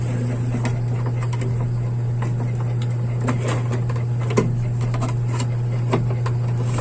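Scattered faint clicks and taps of hands handling plastic electrical boxes, flexible plastic conduit and wire as the wire is threaded through, over a steady low hum.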